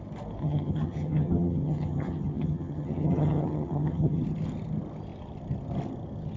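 Ride noise of an e-bike rolling up a street of patterned paving blocks: an uneven low rumble from the tyres and frame, with louder swells about one and a half, three and a half and six and a half seconds in.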